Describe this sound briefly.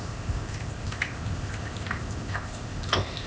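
Cats eating dry kibble from bowls: faint, irregular crunches and clicks of chewing.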